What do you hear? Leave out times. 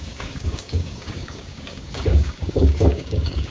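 Cooking sounds: a metal ladle stirring goat curry in a large pot on a gas burner, with a liquid, sizzling hiss and a few low thumps.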